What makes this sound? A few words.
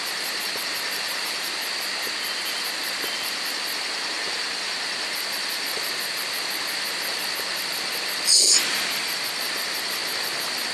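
insect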